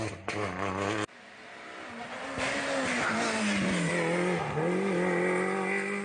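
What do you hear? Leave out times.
Rally cars at full throttle on a tarmac stage, engines revving hard and climbing through the gears with a break at each shift, as one car after another approaches and passes.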